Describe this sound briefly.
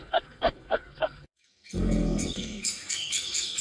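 Animal calls: two runs of about seven quick, evenly spaced calls with a short pause between them.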